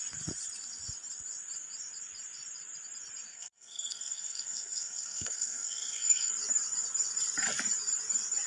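A steady, high-pitched insect trill with a fast pulse, like crickets, fills the background and drops out for a moment about three seconds in. A few soft knocks and short high chirps sit over it.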